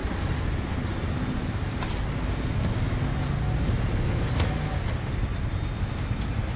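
Steady street traffic rumble, with a few sharp clicks over it.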